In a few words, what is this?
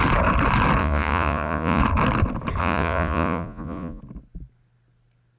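paintball gun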